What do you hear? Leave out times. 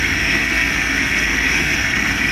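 Factory stock dirt-track race car's engine running hard at racing speed, heard from inside the cockpit: a loud, steady drone with no breaks.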